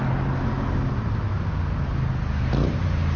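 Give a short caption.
Busy city road traffic: a steady low engine rumble, with cars passing by several times, their tyre noise swelling and fading.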